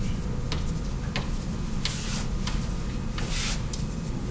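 A writing tool scratching across a surface in short, irregular drawing strokes as a sequence is sketched by hand, over a low steady room hum.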